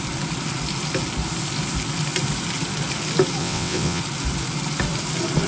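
Sliced red onion rings sizzling steadily as they fry in butter in a nonstick frying pan, with a wooden spatula stirring them and tapping against the pan a few times.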